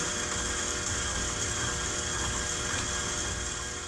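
KitchenAid Professional 6000 HD stand mixer running steadily, its motor and gears humming with a few steady tones as the dough hook mixes flour into the wet ingredients for a yeast dough.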